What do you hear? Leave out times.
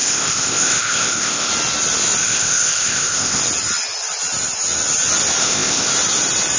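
Corded circular saw running and cutting along the edge of 3/8-inch plywood, a loud steady whine.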